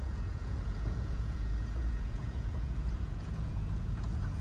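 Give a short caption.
Wind buffeting the microphone: a steady low rumble that flickers in strength, with a few faint ticks over it.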